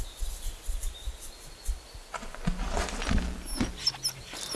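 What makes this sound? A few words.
dog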